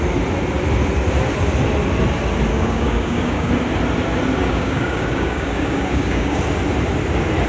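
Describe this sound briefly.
Tobu Tojo Line electric commuter train pulling out and gathering speed past the platform. A whine from its traction motors rises steadily in pitch over wheel and rail noise.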